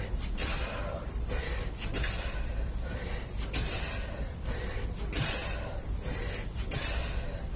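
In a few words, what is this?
breathing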